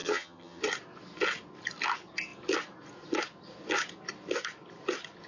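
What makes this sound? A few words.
ice chewing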